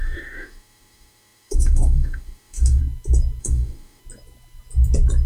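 Typing on a computer keyboard, fairly faint: several short runs of key clicks with dull knocks beneath them.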